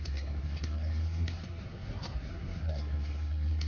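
Someone eating goat-head meat by hand: irregular small clicks and smacks from chewing and picking meat off the bone, over a steady low hum.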